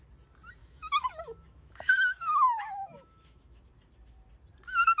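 Siberian husky puppies calling back and forth with high whining howls that slide down in pitch: a short one about half a second in, a longer one about one and a half seconds in, and another starting near the end. The puppies are hungry.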